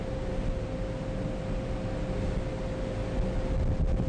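Loud steady low rumble with one constant mid-pitched hum running through it, machine or fan noise with no break.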